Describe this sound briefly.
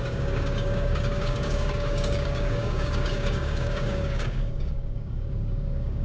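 Tractor pulling a Hatzenbichler Vertikator tine harrow and seeder with a Cambridge roller.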